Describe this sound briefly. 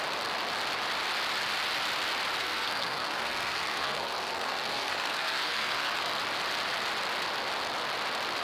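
Steady rush of air over a camera mounted on an aircraft's wing in flight: a loud, even hiss with no clear engine note standing out.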